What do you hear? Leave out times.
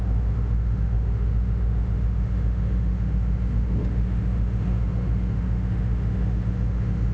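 A car ferry's diesel engines running steadily, heard on the open vehicle deck: a loud, even low rumble with a fast throb.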